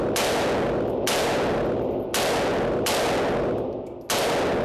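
AK-pattern rifle firing on full automatic in rapid bursts, each about a second long with short breaks between them, echoing off the walls of an indoor range.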